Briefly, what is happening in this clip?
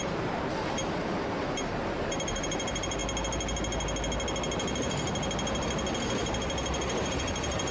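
Audible pedestrian crossing signal ticking.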